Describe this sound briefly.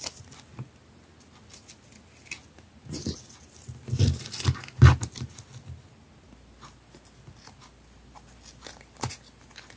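Small paper stickers and their backing paper being handled: faint scattered rustling, crinkling and tearing.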